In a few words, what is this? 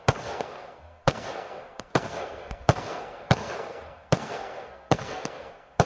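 fireworks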